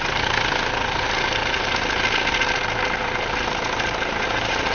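Helicopter flying low overhead: a loud, steady rotor and engine noise.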